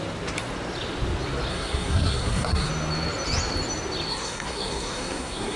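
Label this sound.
outdoor ambience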